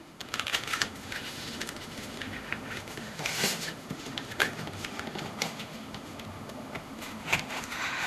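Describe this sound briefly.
Thin printed cardboard being handled, bent and folded by hand: irregular rustling and crinkling with frequent sharp clicks and taps.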